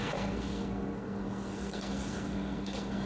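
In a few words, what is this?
cloth rustle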